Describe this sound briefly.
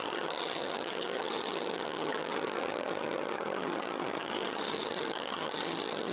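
Table tennis rally.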